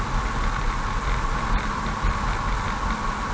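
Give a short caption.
Car driving steadily at about 55 km/h, with continuous road and engine noise heard from inside the cabin.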